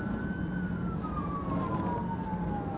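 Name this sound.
police siren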